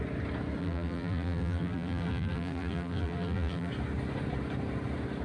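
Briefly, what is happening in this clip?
Fishing boat's diesel engine running at a steady low speed, a constant drone with a few short louder knocks along the way.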